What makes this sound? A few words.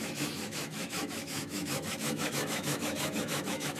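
hand saw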